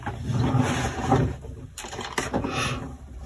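Rummaging through a desk drawer: small objects clatter and knock irregularly as they are pushed about, in a search for scissors.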